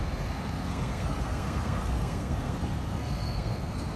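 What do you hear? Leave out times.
Street ambience: a steady low rumble of traffic, with a few brief high chirps.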